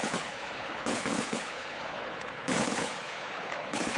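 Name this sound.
fireworks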